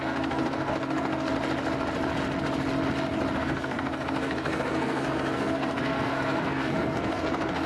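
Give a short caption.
Helicopter rotor chop and engine running.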